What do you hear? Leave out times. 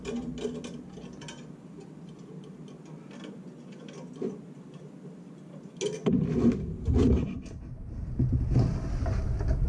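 Metal cube-cutter grid of an icemaker handled and worked on a wooden workbench while nichrome wire is wrapped around it.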